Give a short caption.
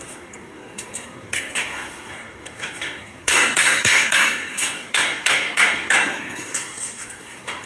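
Sharp metal-on-metal knocks and clanks on steel machinery.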